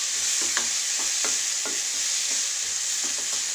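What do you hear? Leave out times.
Chopped onions sizzling in hot oil in a nonstick kadai, being sautéed soft, with a steady hiss and a spatula scraping against the pan in irregular strokes as they are stirred.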